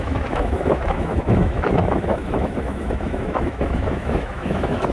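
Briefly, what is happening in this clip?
Wind buffeting the camera's microphone on a moving car, over the rumble of tyres on the road, as the car coasts in neutral without throttle.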